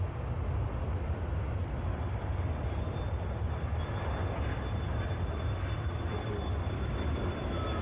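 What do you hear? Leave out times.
Jet engine noise from an approaching Boeing 737-200's Pratt & Whitney JT8D turbofans on landing approach: a steady rushing roar that grows slightly louder.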